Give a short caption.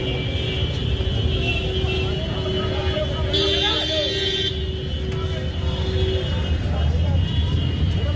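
Busy street traffic: a continuous rumble of engines and tyres under many people talking.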